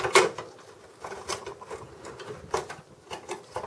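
Irregular clicks, knocks and small scrapes of a computer's front USB circuit board and its plastic guides being worked up and out of the steel chassis. The loudest cluster comes just after the start.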